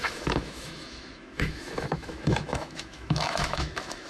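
Hands handling a translucent plastic storage case and leafing through papers in plastic sleeves: scattered clicks and soft crinkling, with one sharp click about one and a half seconds in.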